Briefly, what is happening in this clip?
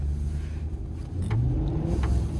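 Truck engine running and tyre noise heard from inside the cab while driving slowly on a snowy road.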